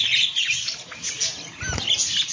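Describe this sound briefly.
Male budgerigar warbling and chattering without a break: a busy stream of chirps, squawks and fluttering, speech-like notes. A few short taps come through now and then.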